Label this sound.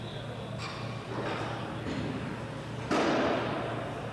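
metal knock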